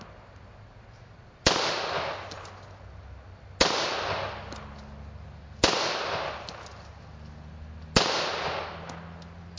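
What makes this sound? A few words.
pistol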